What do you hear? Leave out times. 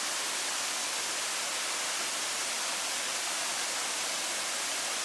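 Steady rushing of small waterfalls pouring into a river pool.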